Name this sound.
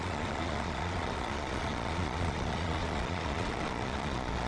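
diesel locomotive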